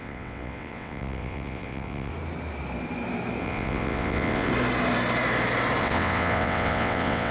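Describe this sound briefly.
A road vehicle passing by.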